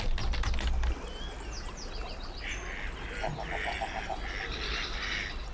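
Geese and ducks calling in a series of honks and quacks from a few seconds in, with a quick run of short notes in the middle and small birds chirping faintly throughout. The first second holds a louder burst of knocks and low rumble.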